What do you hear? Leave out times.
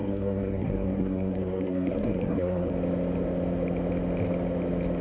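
Single-engine light aircraft's engine and propeller running at low power during the landing rollout and taxi.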